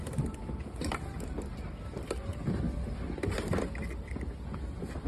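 Handling noise: scattered light clicks and rustles of plastic toys in mesh net bags being touched in a wire basket, over a low steady rumble of store background.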